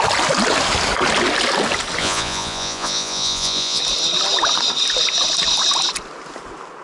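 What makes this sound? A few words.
water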